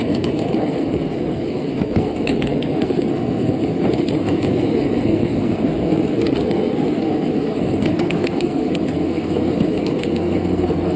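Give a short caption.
Ride-on miniature railroad train running along its track: a steady engine-and-wheel rumble with occasional sharp clicks and knocks from the running gear on the rails.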